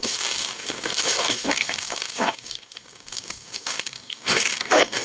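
Dry leaf litter crackling and rustling irregularly as it is disturbed, with a few louder crunches.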